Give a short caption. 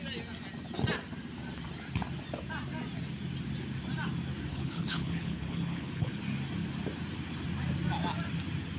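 Outdoor football pitch sound: distant shouting of players over a steady low hum, with a few sharp thuds of a football being kicked.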